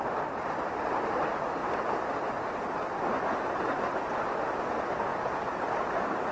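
Steady rush of a small river's water flowing over stony riffles.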